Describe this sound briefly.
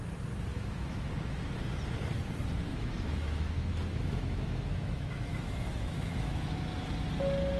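Road traffic driving over a railway level crossing: cars, minivans and motorcycles passing with a steady low engine rumble.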